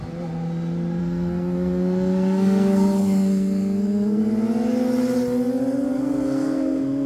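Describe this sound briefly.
Sport motorcycles accelerating through a bend, their engine notes climbing steadily in pitch as the throttle is opened.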